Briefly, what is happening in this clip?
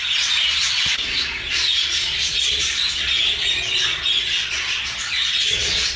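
Budgerigars chattering: a continuous stream of warbles and chirps.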